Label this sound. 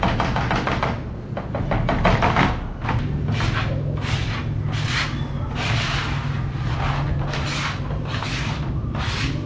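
glue spreading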